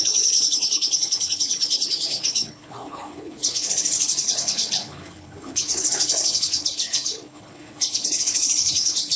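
Cucak cungkok singing: sharp, fast rolling trills in four bursts of two to three seconds each, separated by short pauses.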